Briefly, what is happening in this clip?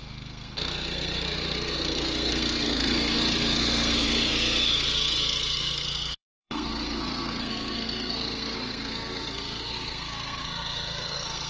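Mini power tiller's small air-cooled petrol engine running steadily as its tines till the soil.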